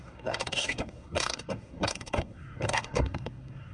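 Ratchet socket wrench clicking in four short bursts about a second apart as a bolt on an aluminium awning arm is wound tight.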